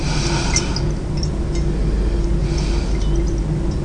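A man sniffing wine from a glass held to his nose: two long inward breaths through the nose, about two and a half seconds apart, over a faint steady room hum.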